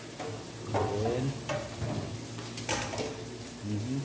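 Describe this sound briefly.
Metal strainer of sliced eggplant shaken and knocked against a stainless steel sink to drain off the soaking water: several sharp metallic knocks and clatters, spread out irregularly.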